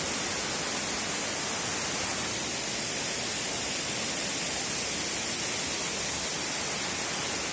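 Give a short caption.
Elephant Falls waterfall: white water pouring over the rocks in a steady rushing.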